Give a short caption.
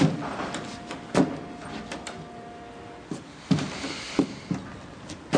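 Footsteps going up steps.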